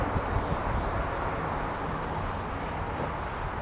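Steady outdoor background noise on a phone microphone: a low rumble with a hiss over it, and no distinct events.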